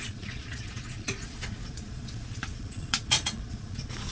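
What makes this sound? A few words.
water pouring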